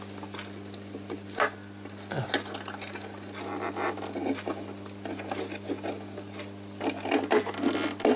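Scattered small clicks and clinks of a potentiometer and hand tools knocking against a semi-acoustic guitar's body as the pot is worked into its mounting hole, over a steady low hum. There is one sharp click about one and a half seconds in and a cluster of clicks near the end.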